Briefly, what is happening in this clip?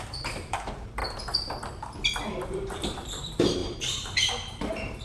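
Table tennis rallies: the celluloid-type ball clicking off bats and table in quick exchanges, several rallies with pauses between them.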